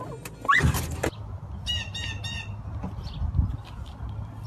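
A bird giving three quick, evenly spaced calls about two seconds in, after a short rising squeal and a few clicks near the start.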